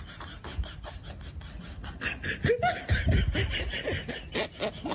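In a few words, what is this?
mouth noises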